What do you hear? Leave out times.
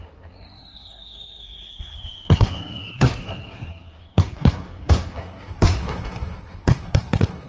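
Fireworks display.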